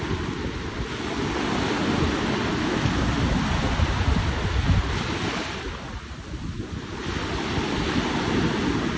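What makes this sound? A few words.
ocean waves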